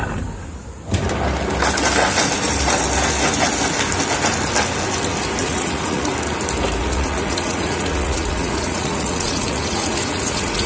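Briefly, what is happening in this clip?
Consul 13 kg top-load washing machine.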